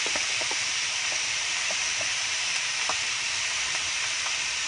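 Marinated chicken pieces sizzling on a non-stick grill pan over a wood fire: a steady hiss with scattered small pops and crackles, most of them in the first three seconds.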